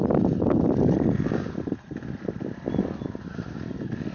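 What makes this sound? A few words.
motorcycle engine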